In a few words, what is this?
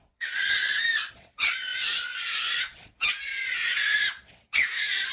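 dog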